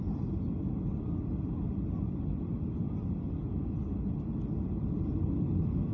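Steady cabin noise of a Boeing 737-800 on approach: engine and airflow noise heard from inside the cabin, growing slightly louder near the end.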